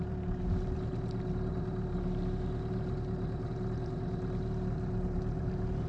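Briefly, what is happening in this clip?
Boat's outboard motor running steadily at low speed, a constant drone with a low rumble.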